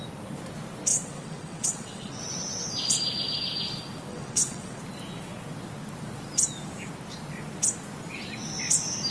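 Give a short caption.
Birdsong ambience.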